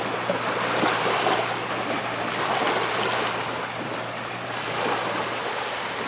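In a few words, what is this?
waves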